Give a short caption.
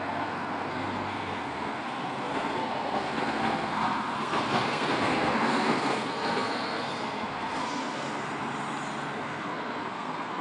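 City street traffic.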